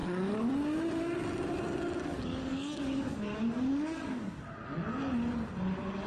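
Turbocharged VR6 engine of a BMW E36 drift car, its revs rising and falling over and over as it drifts, over the squeal of the rear tyres spinning and sliding.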